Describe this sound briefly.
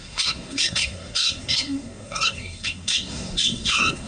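Common mynas calling in an aviary.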